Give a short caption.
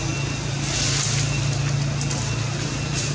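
Steady low engine hum, like a motor vehicle running, with a few faint clicks over it.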